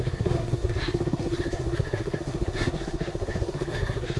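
KTM RC200's single-cylinder motorcycle engine running steadily, with a couple of short light knocks about a second in and near three seconds in.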